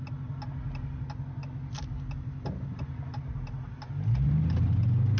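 Dodge Challenger R/T's 5.7-litre Hemi V8 idling, heard from inside the cabin, then accelerating as the car pulls away about four seconds in, the engine getting much louder. A turn signal ticks steadily, a little under three times a second, under the idle.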